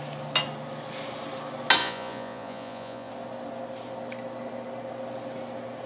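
An egg being cracked over a Pizzazz rotating pizza oven: three sharp taps of the shell, the last and loudest about two seconds in. Under them runs the steady hum of the oven's turning tray.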